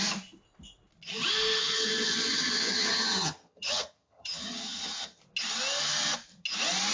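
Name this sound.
power drill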